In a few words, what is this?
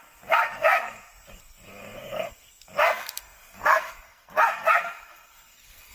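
dog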